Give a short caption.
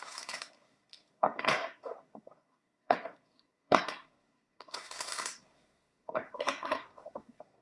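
Romance Angels oracle cards being shuffled by hand: short bursts of cards sliding and flapping against each other, broken up by sharp taps and pauses.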